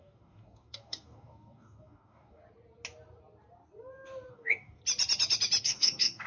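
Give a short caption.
Male green leafbird (cucak ijo) singing.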